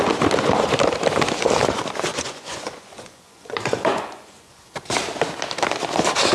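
Large paper flour sack rustling and crinkling as flour is scooped out with a plastic scoop and tipped into a metal scale pan. It comes in bouts: a long one over the first three seconds, then shorter ones about four seconds in and again between five and six and a half seconds.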